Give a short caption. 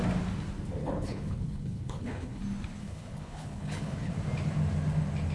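A click as a floor button is pressed in a 2009 Schindler 5400 traction elevator.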